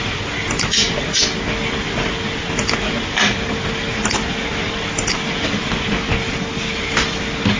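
Computer mouse clicking: about nine short, separate clicks at uneven intervals, over a faint steady hum.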